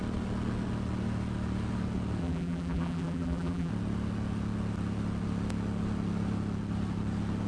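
Yamaha XSR700's parallel-twin engine, fitted with a Two Brothers SR1 aftermarket exhaust, running at a steady cruise as heard from the handlebars, holding an even pitch with no revving.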